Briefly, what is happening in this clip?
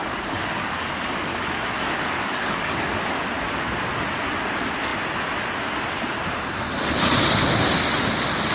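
Rough Sea of Japan surf breaking and washing over a rocky shore, a steady rush of churning water.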